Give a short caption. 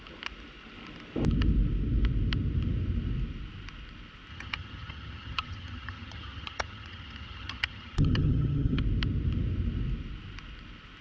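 Thunder rumbling in long swells that rise and fade several times over steady rain, with scattered sharp ticks of raindrops striking the camera's waterproof housing.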